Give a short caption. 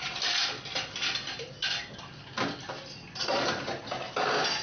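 Steel dishes and kitchen utensils clinking and clattering in irregular knocks, as pots and plates are handled at a kitchen counter.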